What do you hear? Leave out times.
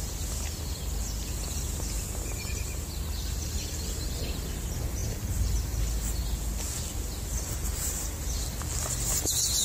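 Steady background rumble and hiss with scattered faint clicks and a few brief rustling sounds.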